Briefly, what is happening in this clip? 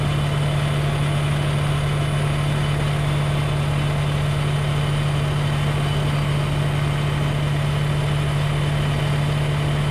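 Light aircraft's piston engine and propeller running steadily at cruise, heard inside the cockpit: a constant low hum with airflow hiss over it and no change in pitch or level.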